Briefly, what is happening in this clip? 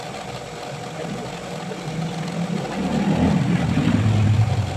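A motor vehicle engine running in the background.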